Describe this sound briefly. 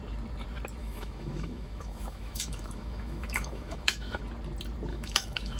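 Close-up eating sounds: chewing of saucy beef caldereta, with a metal fork clinking and scraping against a glass baking dish now and then.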